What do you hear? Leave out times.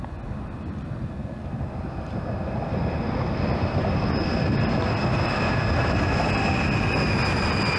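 Toyota Project Portal hydrogen fuel cell semi truck passing by at highway speed on its electric drive: a rising rumble of tyres and drivetrain, with a steady high whine on top, with no diesel engine note.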